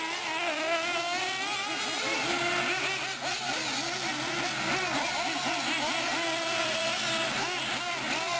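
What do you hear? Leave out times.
Several 1/8-scale nitro radio-controlled off-road trucks and buggies racing on a dirt track, their small high-revving engines whining and rising and falling in pitch over one another without a break.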